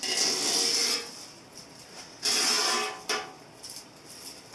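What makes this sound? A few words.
masking tape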